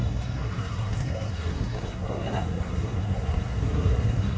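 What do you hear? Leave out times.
Street background: a steady low rumble of traffic, with scattered voices nearby.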